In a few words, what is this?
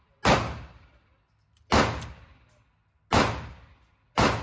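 pistol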